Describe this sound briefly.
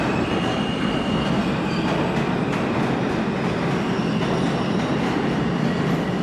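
Subway train pulling out.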